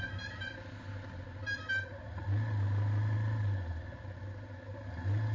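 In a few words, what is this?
motorcycle engine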